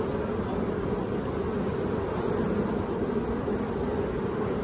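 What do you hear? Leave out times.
Honeybees buzzing steadily around an opened hive, a dense unbroken hum. The colony is agitated by the disturbance, "really mad".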